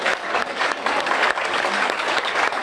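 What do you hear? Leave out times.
Audience applauding in one long, steady round of clapping.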